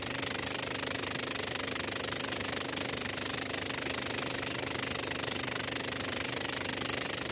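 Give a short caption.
Small boat's motor running steadily at cruising speed, an even drone with no change in pace.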